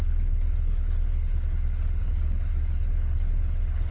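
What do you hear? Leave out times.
Bus running along the road: a steady low rumble of engine and road noise.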